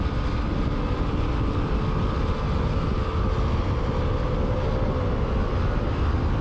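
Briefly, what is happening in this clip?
Motorcycle engine running at a steady cruise of around 90–100 km/h, its pitch wavering slightly, under heavy wind rush on the microphone.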